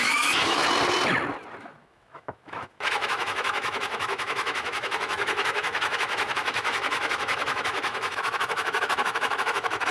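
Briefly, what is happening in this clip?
Power saw cutting through a hardwood board.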